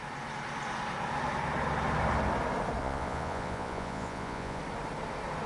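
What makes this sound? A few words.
diesel train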